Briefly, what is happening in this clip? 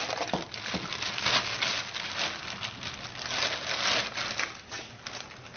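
Plastic packaging bag crinkling and rustling while a new brake caliper is unwrapped and handled in a cardboard box, with scattered crackles and light knocks.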